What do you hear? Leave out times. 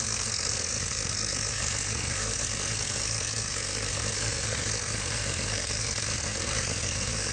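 NSW 32 class steam locomotive 3265 standing with steam up, giving off a steady hiss of escaping steam.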